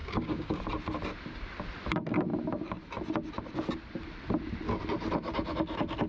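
A knife scraping and cutting at a freshly caught fish, irregular rasping strokes in quick succession.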